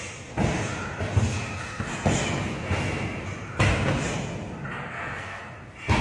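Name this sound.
punching bag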